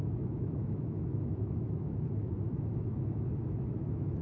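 Steady low rumble inside the passenger cabin of an Airbus A350-900 in flight: engine and airflow noise, even throughout.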